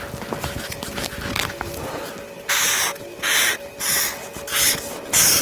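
Pen strokes scratching across a paper notepad as a line is drawn over and darkened, about five short strokes in quick succession in the second half, after a single click.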